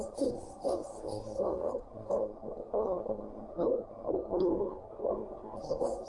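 Handheld vascular Doppler sounding the brachial artery's pulse as a rhythmic whooshing beat, about one and a half beats a second. Quick hissing strokes from the hand bulb inflating the blood pressure cuff come near the start and again near the end.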